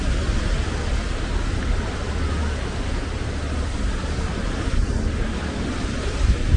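Wind buffeting the microphone: a steady low rumble over a hiss of outdoor seaside ambience.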